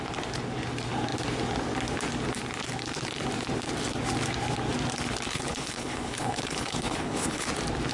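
Bag of powdered sugar being handled, crinkling with many small irregular crackles over a faint steady low hum.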